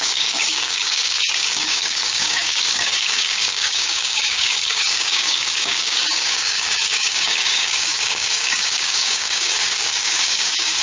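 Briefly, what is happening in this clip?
Spice-marinated chicken pieces frying in hot oil in a pan.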